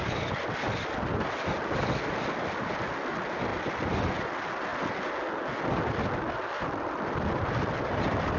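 Strong wind blowing across the microphone: a loud, steady rush with a gusting, fluttering rumble in the low end.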